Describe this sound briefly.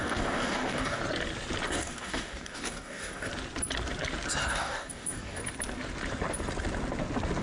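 Mountain bike rolling down a dirt trail, with tyres running over the ground and the chain and frame clattering in quick, uneven knocks over bumps.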